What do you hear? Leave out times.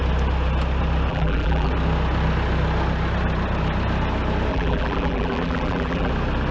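Massey Ferguson 165 tractor engine running steadily with a low, even drone.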